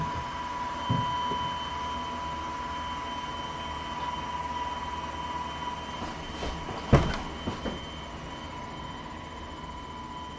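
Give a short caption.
Robot vacuum running just outside a closed bedroom door: a steady high whine, with scattered knocks and bumps.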